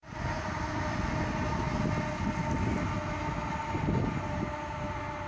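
Union Pacific pair of diesel locomotives passing, pushing at the rear of an empty coal train, with the hopper cars rolling and rattling. A loud, steady rumble comes in just after the start, with a steady whine held over it throughout.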